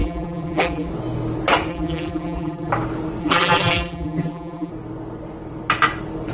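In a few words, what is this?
rolling pin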